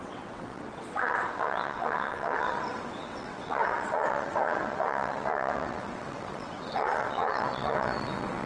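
A dog barking in three quick runs of four, five and three barks, with short pauses between the runs.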